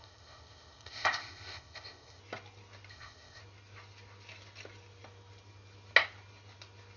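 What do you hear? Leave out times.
Silicone pastry brush brushing and tapping inside an aluminium cake tin as it is greased with ghee, with scattered light clinks and knocks of the metal tin.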